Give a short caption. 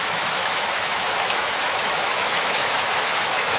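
Steady rain falling: an even hiss with scattered individual drops ticking through it.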